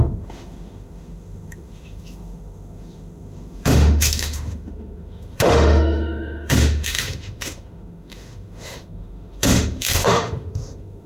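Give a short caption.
Large kitchen knife chopping a cassava root into thick pieces on a wooden cutting board: a few light taps.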